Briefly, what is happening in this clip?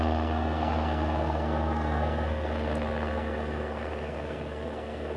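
Cessna 172S Skyhawk SP's four-cylinder Lycoming IO-360 engine and propeller running at takeoff power as the plane climbs out.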